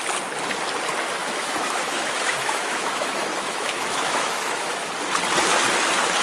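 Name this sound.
sea waves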